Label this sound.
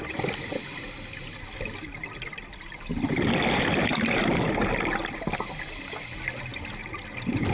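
scuba bubbles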